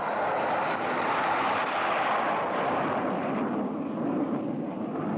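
Convair B-58 Hustler's four General Electric J79 turbojets at full power on the takeoff roll: a loud, steady jet roar with a thin high whine over it that fades after the first second or two. The roar turns deeper near the end.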